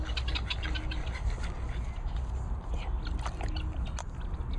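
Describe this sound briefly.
Chickens clucking in the background over a steady low wind rumble on the microphone.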